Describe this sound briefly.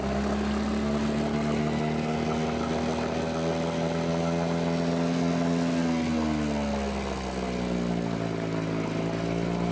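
Mercury 4.5 hp two-stroke outboard motor running in a test barrel of water on rich-mixed fuel.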